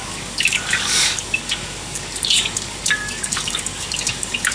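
Water splashing and dripping in a stainless steel bowl as boiled food pieces are rinsed by hand in cold water and lifted out with a slotted ladle. Scattered small splashes and drips, a few seconds apart.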